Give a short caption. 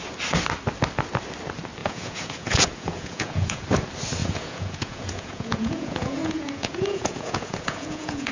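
Rustling and scuffling of a kitten wrestling a plush toy on a rug, with a scatter of soft taps and sharp clicks.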